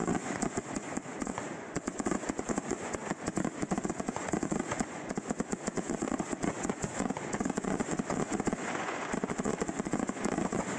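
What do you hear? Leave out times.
Aerial fireworks bursting in a rapid barrage of bangs and crackling.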